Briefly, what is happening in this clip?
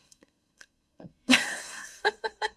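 A woman overcome with emotion.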